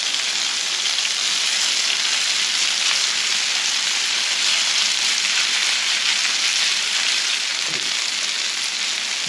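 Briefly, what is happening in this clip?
Several batches of shredded hash browns frying on a hot Blackstone flat-top griddle: a steady, even sizzle.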